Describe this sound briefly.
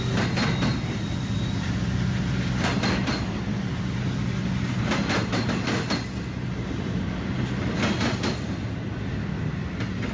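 Empty double-stack intermodal well cars of a Union Pacific freight train rolling past.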